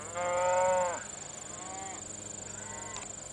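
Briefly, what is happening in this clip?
Herd of black beef cows and calves mooing and bawling as they come across the pasture.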